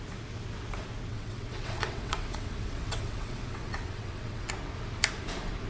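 Scattered light clicks and taps, about six of them with the sharpest about five seconds in, as the removable padding of a KYT Galaxy half-face helmet is pressed back into its plastic shell. A steady low hum runs underneath.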